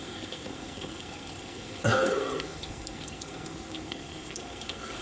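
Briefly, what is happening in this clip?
Transmission fluid dripping and trickling faintly out of a tipped automatic-transmission pan.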